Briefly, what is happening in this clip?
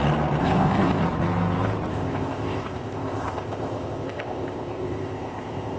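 Several four-cylinder mini stock race car engines running at low speed while the cars roll around before a heat start, their pitches rising and falling.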